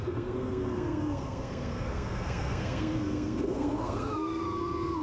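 FPV racing quadcopter's brushless motors and propellers whining, the pitch dropping sharply just after the start as the throttle is cut, a noisy rush of air in the middle, then the whine gliding back up about three and a half seconds in as the throttle comes back on. A steady low rumble runs underneath.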